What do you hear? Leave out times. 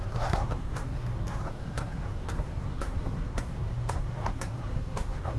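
Irregular sharp clicks and soft taps from juggling while turning a Gigaminx puzzle: balls landing in the hands and the puzzle's plastic layers clicking and rattling as they are turned. A steady low hum runs underneath.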